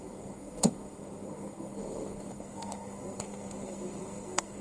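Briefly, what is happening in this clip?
A handful of sharp taps on a cardboard box floor from a white pigeon pecking, over a steady low hum.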